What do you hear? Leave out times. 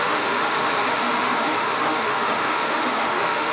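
Primus MFS multi-fuel stove burner running on propane at full output, a steady loud hiss. The flame is lifting toward blow-out, with the LPG adapter's adjuster set full open.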